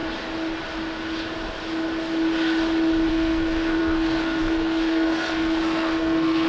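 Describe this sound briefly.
Boeing 737-800's CFM56-7B turbofan engines at takeoff power through the takeoff roll, lift-off and climb-out: a loud steady jet rush with a strong, even-pitched engine tone.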